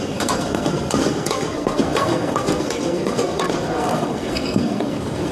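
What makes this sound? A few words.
badminton racket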